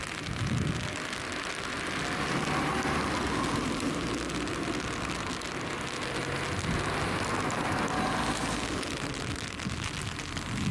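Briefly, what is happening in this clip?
Cars driving past on the road over an open level crossing.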